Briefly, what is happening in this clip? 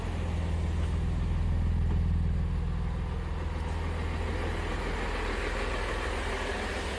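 Diesel multiple unit train approaching and running into the platform.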